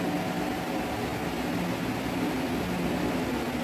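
Steady machine hum with a constant hiss: the background noise of a running appliance in a small room.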